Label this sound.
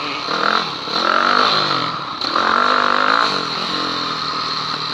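motorcycle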